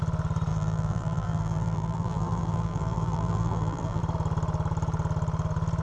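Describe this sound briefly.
SSR Motorsports 110cc pit bike's small single-cylinder engine running at low speed, its pitch rising and falling as the throttle is eased on and off.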